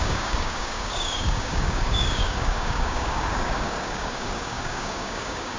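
Wind buffeting the microphone over a steady rush of highway traffic. Two short, high, falling chirps come about a half and one and a half seconds in.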